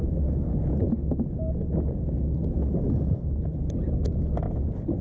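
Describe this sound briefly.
Steady low rumble aboard a small fishing boat at sea, with wind buffeting the microphone.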